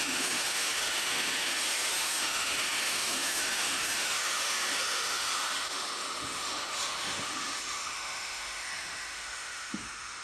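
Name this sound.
power tool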